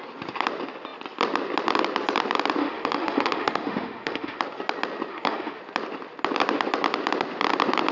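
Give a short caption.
Fireworks display: aerial shells bursting and crackling stars going off in a dense, near-continuous barrage of bangs and crackles.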